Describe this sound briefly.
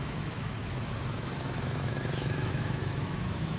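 Busy street traffic.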